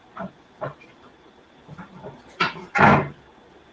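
A few faint, scattered knocks and clatters of wooden walking sticks being picked up and handed over.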